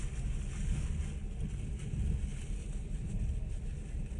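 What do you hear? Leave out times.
Moving train running.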